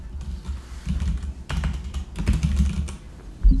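Typing on a computer keyboard: a quick run of keystrokes, then one louder knock near the end.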